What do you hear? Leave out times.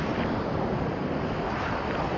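Whitewater rapids rushing loudly around a kayak, picked up close by an action camera's microphone.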